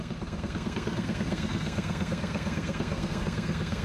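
Small single-cylinder four-stroke clone go-kart engine picking up right at the start, then running steadily at idle with a fast, even beat.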